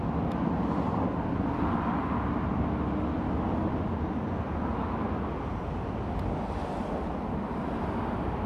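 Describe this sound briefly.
Motor traffic noise.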